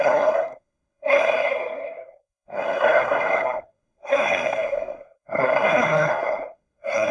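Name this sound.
breathing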